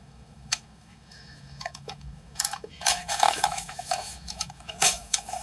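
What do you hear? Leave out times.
A plastic Fuji DL-95 Super compact film camera being handled: scattered small clicks and rustling.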